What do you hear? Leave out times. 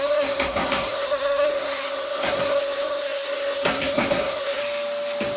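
A small electric motor running steadily with a high whine, cleaning-appliance noise of the vacuum-cleaner kind.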